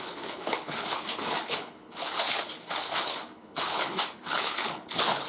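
Aluminum foil crinkling in a run of short rustles as it is pressed and crimped down around a baking dish to seal it, with two brief pauses.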